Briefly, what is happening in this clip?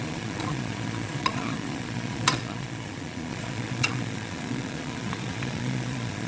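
A metal spoon stirring tagliatelle in a non-stick frying pan, with scattered single clinks against the pan and two quick runs of about four clinks. A steady low hum runs underneath.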